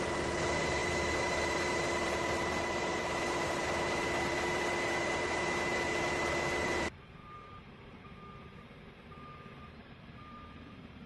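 Loud, steady aircraft engine noise with a fixed high whine, cutting off abruptly about seven seconds in. After that, much fainter, a vehicle's reversing alarm beeps five times, about once a second.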